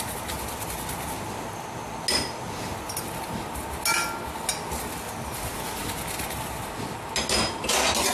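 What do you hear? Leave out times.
Metal spoon and steel spatula clinking and tapping against a stainless-steel frying pan and a small glass bowl of ghee: scattered sharp clinks that ring briefly, some in quick clusters, over a low steady background noise.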